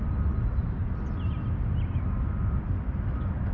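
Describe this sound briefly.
Wind rumbling on the microphone, with a few short bird chirps scattered through it.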